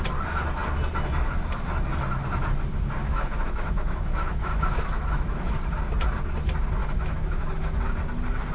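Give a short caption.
Coach engine and road rumble heard from the driver's cab while driving on a rough, unpaved stretch, the engine note rising several times as it accelerates past trucks.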